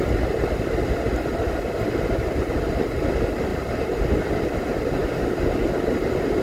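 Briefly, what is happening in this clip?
Steady running noise of a car driving slowly.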